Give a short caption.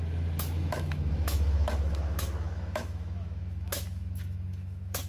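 Machetes chopping into firewood logs: a string of sharp, irregular blows, about a dozen in all, from two people cutting at once. A steady low hum runs underneath.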